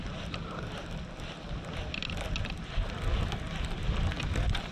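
Wind rumbling on the microphone over open water, with faint scattered clicks and a low bump near the end.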